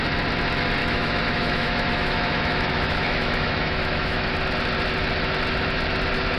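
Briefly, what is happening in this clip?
City bus diesel engine heard from inside the passenger cabin with the engine hatch open, running loud and steady under way, its pitch drifting slowly up and down.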